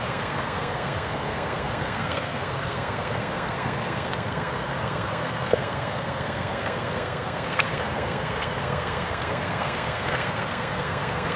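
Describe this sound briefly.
Steady outdoor background noise, an even hiss without a clear source, with a few faint ticks.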